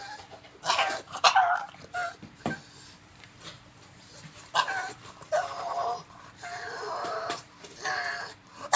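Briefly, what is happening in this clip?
Pug whining in a string of short, pitch-bending calls, begging for food.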